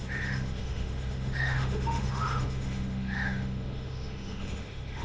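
Graphite pencil shading on drawing paper: a few short, faint strokes about once a second over a steady low hum.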